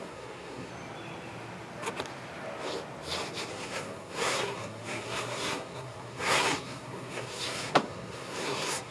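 Sneaker soles scuffing and rubbing on wooden deck boards as the feet shift and step, in several short scrapes, with one sharp tap about seven and a half seconds in.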